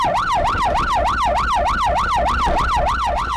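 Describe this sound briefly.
Fire engine's siren sounding continuously in a fast up-and-down warble, heard from on board the moving truck.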